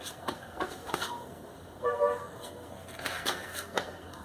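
Paper sheets and a plastic bag rustling and crinkling as they are handled, with a brief pitched toot about one and a half seconds in that is the loudest sound.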